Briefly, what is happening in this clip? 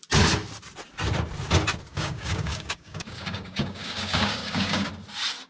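Camp wood stove being unpacked and its parts fitted together: irregular knocks, clatter and scraping.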